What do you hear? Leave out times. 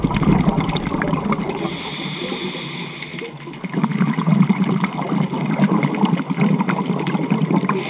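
Scuba diver breathing through a regulator underwater.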